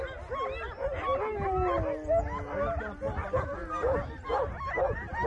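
A yard of sled dogs barking and yipping over one another, with one long howl starting about one and a half seconds in that slides down in pitch.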